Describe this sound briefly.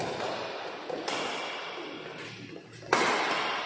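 Badminton rally: rackets striking the shuttlecock in a quick, irregular exchange, about ten sharp hits, each ringing on in the echoing hall.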